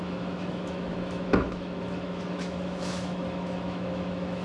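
Steady electrical hum of a Monarch 10ee lathe's DC variable-speed drive, with a single sharp knock about one and a half seconds in.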